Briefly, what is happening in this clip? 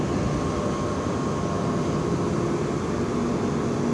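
Steady industrial din of a blast furnace cast house: continuous machinery and air noise with faint humming tones that come and go.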